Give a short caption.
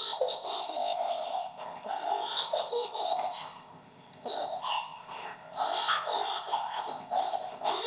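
A baby laughing hard, in repeated fits of high-pitched belly laughter with short pauses between them.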